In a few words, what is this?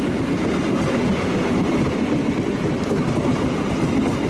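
train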